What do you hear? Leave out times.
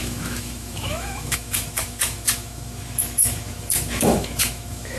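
Four-and-a-half-week-old Balinese kittens giving a few short, squeaky mews as they wrestle.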